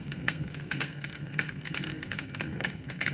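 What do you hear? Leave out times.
Wood fire burning in a fireplace and crackling: a dense, irregular stream of small pops and snaps over a low, steady sound of the flames.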